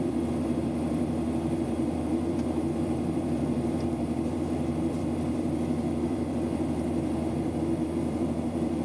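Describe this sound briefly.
Steady, unchanging drone of a jet airliner's engines and air noise inside the cabin during the climb after takeoff, with a constant low hum.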